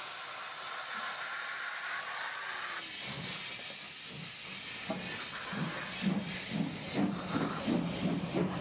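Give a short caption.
Steam locomotive's open cylinder drain cocks blowing steam with a loud, steady hiss.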